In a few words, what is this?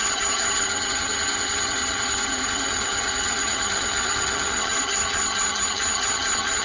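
drill press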